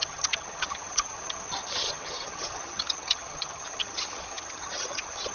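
Scattered small clicks and smacks of people eating by hand, picking at small shells and sucking the meat from their fingers. Underneath runs a steady rush of river water and a constant high tone.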